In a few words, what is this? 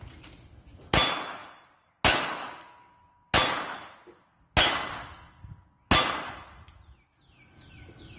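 gunshot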